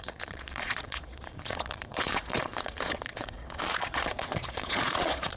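Foil wrapper of a trading-card pack crinkling as it is pulled open and crumpled by hand, in a run of crackly rustles with louder bursts about three and a half seconds in and near the end.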